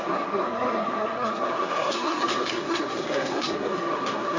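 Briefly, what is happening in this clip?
Razi 1 hp single-phase dust collector running with a steady whine as it sucks sawdust through a floor-sweep hose, with chips clicking and rattling up the hose in spells during the first two-thirds.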